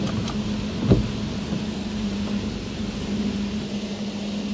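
Mark VII ChoiceWash XT automatic car wash heard from inside the car: water spraying over the body with a steady low hum, which stops near the end, and a single thump about a second in.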